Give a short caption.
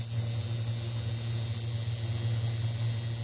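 Arc welding with a MIG welder.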